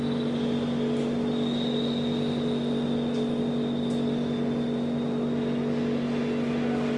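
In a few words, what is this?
machine hum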